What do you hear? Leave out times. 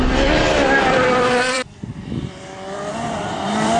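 Renault Clio rally car's engine revving hard at full throttle on a gravel stage, its note climbing and dropping sharply through gear changes over several passes.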